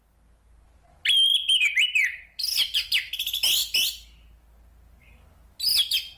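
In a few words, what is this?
thrush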